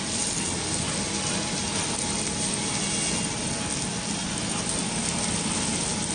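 Beef sizzling on a hot stone grill, a steady hiss over a low continuous hum.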